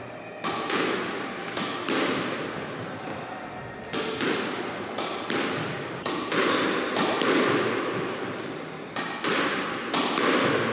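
A squash ball struck by a racket and hitting the front wall, side wall and wooden floor while forehand nicks are played: a series of sharp hits and thuds, one every second or two, each ringing out in the court's echo.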